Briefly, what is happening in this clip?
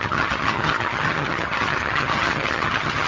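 Train running along the track, heard from on board: a steady rush of wind and rolling wheels with constant rattling and clicking.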